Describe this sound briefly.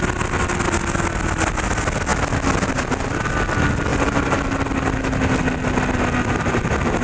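Onboard sound of a Honda CBR600F sport bike's inline-four engine at speed, its note rising and falling as it accelerates out of and brakes into corners, under steady loud wind rush on the camera microphone.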